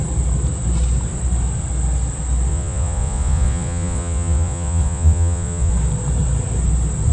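Steady high-pitched insect buzz over the low, uneven rumble of a passenger train rolling slowly away.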